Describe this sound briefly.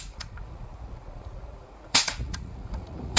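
CO2-powered AK47-replica BB gun firing four single shots of .177 steel BBs at uneven intervals. Each sharp crack is followed a moment later by a fainter tick.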